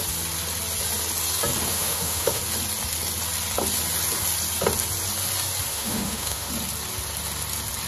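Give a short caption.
Sliced onion sizzling as it fries in hot oil in a non-stick pot.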